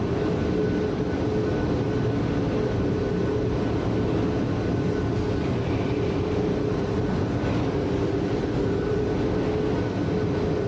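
Jumbo corrugated-box flexo printer casemaker running steadily, a constant loud mechanical noise with a steady hum, as its stacker conveys the finished flat boxes out.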